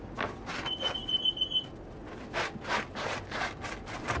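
Crusty loaves and a wooden bread peel scraping and knocking against a metal wire rack as the bread is slid off and set on the shelf. A high beeping tone lasts about a second, just after the start.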